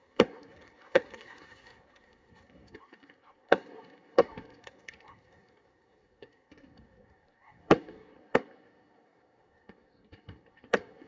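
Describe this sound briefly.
Fireworks shells bursting, sharp bangs at uneven intervals.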